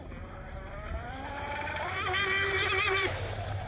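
Whine of an RC catamaran's Traxxas 380 brushless motor and propeller running at speed, rising in pitch over the first two seconds, then louder and warbling until it drops away a little over three seconds in. The owner reckons the prop is too much for this setup.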